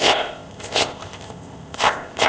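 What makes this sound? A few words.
knife chopping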